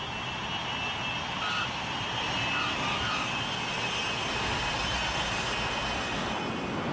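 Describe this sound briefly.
Single-engine military jet landing and rolling along the runway: a steady jet rush.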